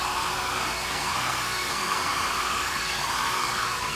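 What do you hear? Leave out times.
Handheld hair dryer running steadily: a continuous rush of air with a mid-pitched whine, blowing across wet acrylic pouring paint to push it into a wave shape.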